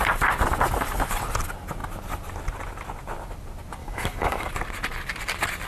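Paper pages of a book being handled and leafed through: a crisp rustle of paper in the first couple of seconds, then a single sharp tap a little after four seconds in.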